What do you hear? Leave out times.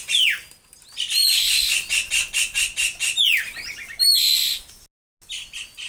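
Young Javan mynas (jalak kebo) begging while being hand-fed.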